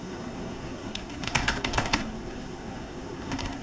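Computer keyboard being typed on: a quick run of keystrokes about a second in, then a few more near the end, as a password is entered.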